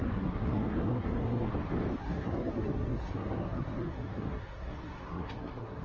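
Wind buffeting the microphone of a camera riding along on a moving bicycle: a loud, rough, fluctuating rumble that eases a little about four seconds in.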